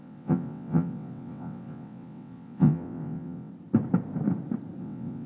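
Distant aerial firework shells bursting as a series of booms. Two come close together in the first second and the loudest comes near the middle. Another follows about a second later, then a quick run of smaller cracks.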